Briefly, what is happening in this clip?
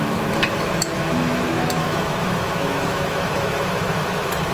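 Stir-fry in a nonstick frying pan with a steady hiss of cooking, broken by a handful of sharp clicks and taps of utensils and sauce bottles against the pan.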